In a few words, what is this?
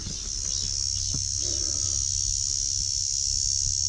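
cicada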